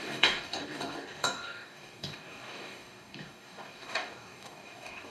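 Knife and fork clinking and scraping against a ceramic dinner plate while cutting a burger, a handful of sharp clinks at irregular intervals.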